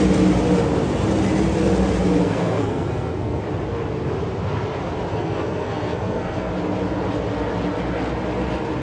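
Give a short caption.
A field of 358 winged sprint cars racing on a dirt oval, their V8 engines running hard together.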